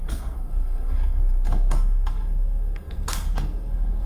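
About half a dozen sharp clicks and clacks as a pointed chisel bit is worked in the quick-lock chuck of a Huspanda HBD 2801 rotary hammer drill, the chuck sleeve pulled down and the bit drawn out or pushed home. The loudest click comes about three seconds in, over a steady low rumble.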